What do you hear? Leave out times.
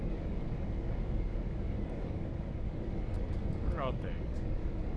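Cockpit noise of a four-engine Boeing 747 during its takeoff roll.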